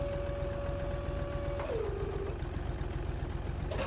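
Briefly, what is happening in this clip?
A small motor running with a steady high whine over a low hum.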